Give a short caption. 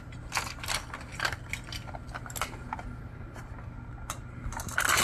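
Glass marbles and small plastic toys clattering as a toy front loader's bucket scoops them up and tips them into a clear plastic cup. Scattered clicks.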